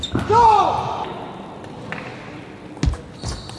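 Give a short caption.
Table tennis rallies: the ball clicking sharply off the bats and the table, in short irregular runs. Between strokes, short pitched squeaks that rise and fall, the players' shoes skidding on the court floor.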